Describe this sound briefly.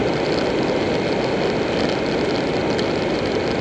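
Buell 1125R motorcycle's 1125 cc V-twin engine running at a steady cruising speed, mixed with wind and road noise on the bike-mounted camera's microphone.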